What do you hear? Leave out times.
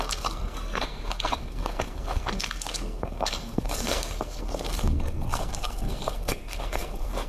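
Close-miked biting and chewing of a crunchy round biscuit: a steady run of crisp crunches and crackles as it is bitten and chewed.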